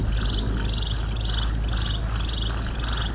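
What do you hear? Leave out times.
An animal calling.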